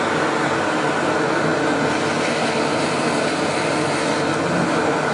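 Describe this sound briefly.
A drill press bores into wood with a dust-extraction vacuum running.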